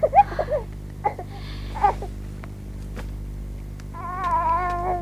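A baby's voice: a few short, high squeals in the first couple of seconds, then one longer, wavering whine about four seconds in.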